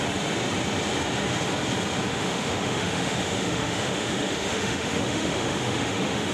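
Handheld gas torches burning with a steady rushing noise as their flames heat a glass piece on a blowpipe.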